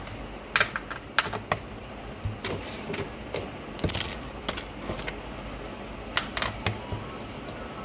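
Plastic felt-tip markers clicking and clattering against each other and their clear plastic case as they are handled, in a dozen or so irregular sharp knocks.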